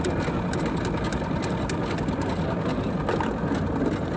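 Street sugarcane-juice crusher's engine running steadily and loudly, with a few short clicks on top.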